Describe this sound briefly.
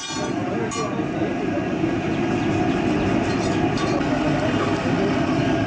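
Metal spatula scraping and clinking on a flat iron griddle (tawa), with a few sharp clinks over a steady background noise.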